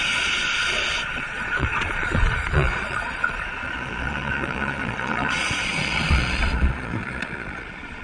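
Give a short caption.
Scuba regulator breathing underwater.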